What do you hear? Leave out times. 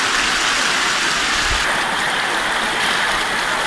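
Fast shallow river rushing over rocks in a steady rush of water noise.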